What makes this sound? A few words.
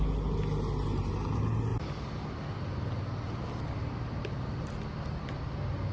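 van engine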